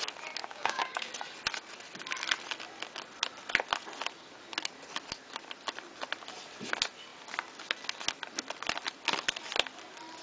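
Sheet of origami paper being folded and creased by hand: a run of irregular crackles and rustles as the paper is pressed and reworked.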